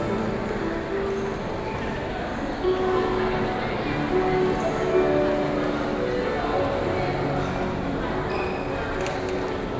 台灣台北市台大醫學院 - in the hospital
In the hospital, Piano Performance, (Sound and Taiwan -Taiwan SoundMap project/SoundMap20121129-2), Binaural recordings, Sony PCM D50 + Soundman OKM II
29 November 2012, 12:05